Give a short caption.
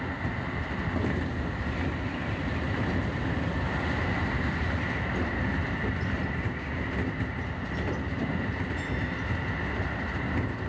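Keio 8000-series electric train running at speed: a steady rumble of wheels on rail with a rapid clatter of clicks over the track, and a steady high whine running underneath.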